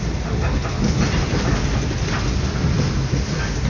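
Passenger train running at speed, heard from inside the carriage: a steady rumble of wheels on the rails with a few faint clicks.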